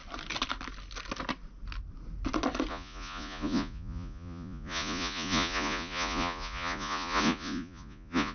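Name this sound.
wrapping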